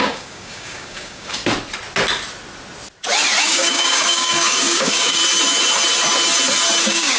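Handheld vacuum switched on about three seconds in, its whine rising as it spins up, running steadily while it sucks out a wooden drawer, then switched off and winding down near the end. Before it, a few knocks and rustles of things being handled.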